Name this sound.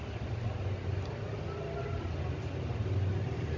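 motorbike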